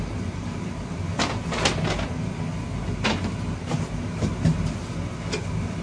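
Hands handling parts in a foam packing insert, with several short, scattered soft knocks and rustles as pieces are moved about.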